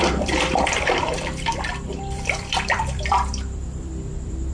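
Liquid being stirred and ladled in a large jar, sloshing and splashing for about three and a half seconds, then a few drips falling back in.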